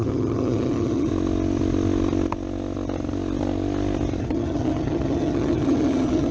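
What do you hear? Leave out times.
Yamaha Warrior 350 ATV's single-cylinder four-stroke engine, heard from the rider's seat, pulling under load with the revs climbing and falling again and again as the rider works the throttle.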